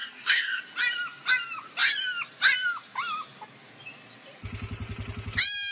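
A small puppy crying in a run of short, high yelps, about two a second, each falling in pitch, until about halfway through. A low buzz follows for about a second. Near the end a goat kid lets out a loud, steady bleat.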